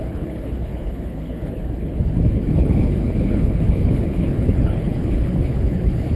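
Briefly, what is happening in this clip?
Car driving: a loud, low, steady rumble of engine and road noise that swells and dips a little in loudness.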